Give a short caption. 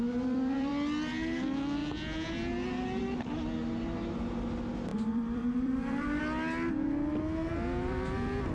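Sport motorcycle engine accelerating hard through the gears: the pitch climbs in each gear and drops at each upshift.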